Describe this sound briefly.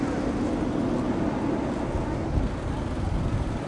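Jet noise of a Boeing 777F's twin GE90 turbofans at takeoff thrust, a deep rumble heard from behind as the freighter climbs away, slowly fading as the higher part of the sound dies off first.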